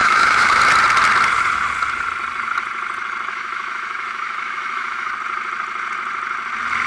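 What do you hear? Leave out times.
Quad bike's engine running as it rides along a dirt forest track.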